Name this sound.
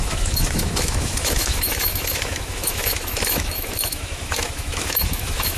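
motorcycle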